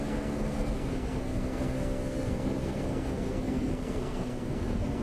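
Honda CB Twister's single-cylinder engine running at a steady pitch at highway cruising speed, about 110 km/h, over a dense rush of wind and road noise. The engine note shifts slightly about a second in.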